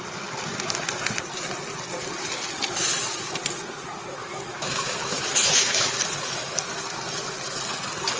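Meat skewers sizzling over a charcoal and wood fire, with scattered crackling pops and louder surges of hissing about three and five and a half seconds in.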